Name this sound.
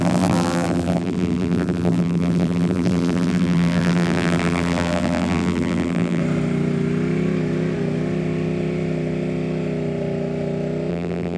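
UTV engine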